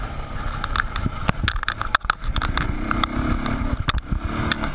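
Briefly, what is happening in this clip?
Dirt bike engine running on a rough, rocky trail, its revs rising and falling with the throttle. Frequent sharp knocks and rattles from the bike jolting over rocks.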